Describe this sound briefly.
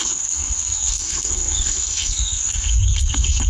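Insects chirring in a steady high-pitched drone, with scattered faint clicks.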